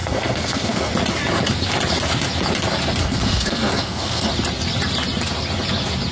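Hoofbeats of a ridden horse moving over an arena's dirt footing: a run of irregular knocks, thicker in the first half and sparser later.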